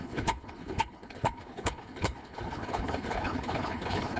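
Deutz stationary diesel engine running just after a cold start, its exhaust firing in sharp, even beats about two or three times a second. About halfway through the separate beats blur into a steadier, busier running sound.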